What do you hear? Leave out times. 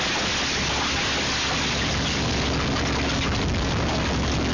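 Steady rush and patter of seawater draining from the hoisted trawl net onto the deck and catch, over the low steady hum of the trawler's engine.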